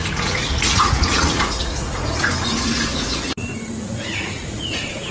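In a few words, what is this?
water and birds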